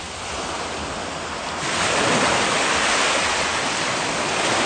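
Ocean waves washing as a steady rushing noise that swells about one and a half seconds in.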